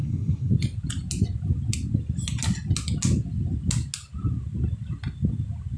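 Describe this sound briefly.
Chewing of shomai dumplings close to the microphone: irregular, low mushy chewing.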